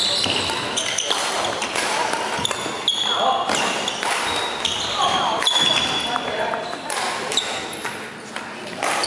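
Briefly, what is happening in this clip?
Badminton rally in a large, echoing hall: sharp racket strikes on the shuttlecock and footsteps on the wooden court, with background chatter from people nearby throughout.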